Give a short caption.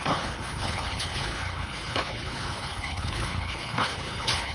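Barge-mounted pile driver driving a dock piling: an engine running steadily.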